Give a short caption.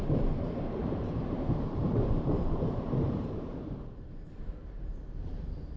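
Electric commuter train, a Civia multiple unit, passing close by at speed.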